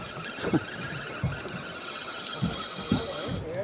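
Fishing reel being wound as a hooked fish is brought up to the boat: a faint steady whir with a few soft knocks, the whir dropping out near the end.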